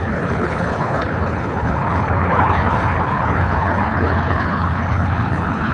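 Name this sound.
vehicle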